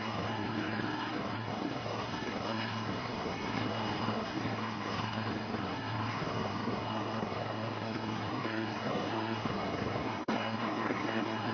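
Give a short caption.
AgustaWestland AW159 Wildcat helicopters running on the ground with rotors turning: a steady high turbine whine from their twin turboshaft engines over a pulsing low beat of the main rotors.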